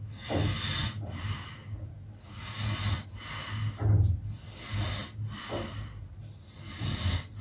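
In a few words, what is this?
straight razor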